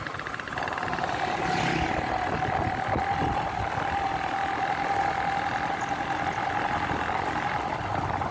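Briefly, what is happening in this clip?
Motorcycle engine running while riding, with a steady whine over the engine and road noise.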